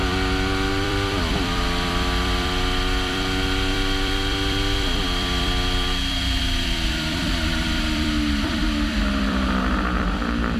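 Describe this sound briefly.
Aprilia RSV4 V4 motorcycle engine driving a Wolf GB08 Thunder race prototype, heard onboard at speed. The revs fall away as the car slows.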